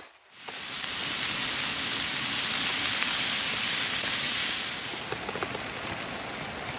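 Food sizzling in a hot pan, starting suddenly about half a second in after a few light clicks, loud and steady for a few seconds, then settling to a quieter sizzle.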